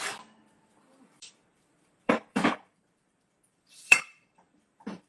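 Kitchen clatter as a baking dish comes out of the oven: two dull knocks close together, then a sharp ringing clink about three and a half seconds in, the loudest sound, and a softer knock near the end.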